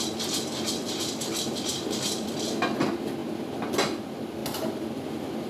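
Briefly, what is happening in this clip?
Stainless-steel cooking pot of popcorn on a gas stove.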